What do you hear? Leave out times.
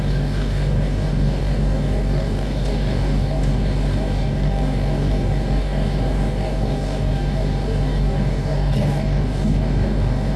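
Machinery running with a steady low hum.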